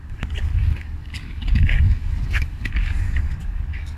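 Small plastic wheels of a child's kick scooter rolling on a concrete skate ramp: a low rumble that grows louder about two seconds in, with a few faint clicks.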